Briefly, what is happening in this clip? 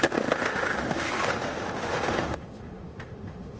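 Skateboard wheels rolling over pavement.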